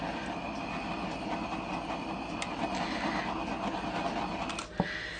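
Handheld butane torch flame hissing steadily as it is passed over wet acrylic pour paint, stopping about four and a half seconds in, followed by a couple of sharp clicks.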